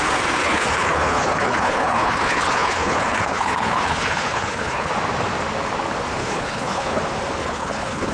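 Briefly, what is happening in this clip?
City street traffic.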